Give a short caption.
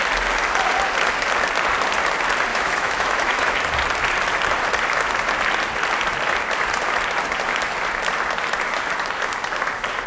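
Audience applauding steadily.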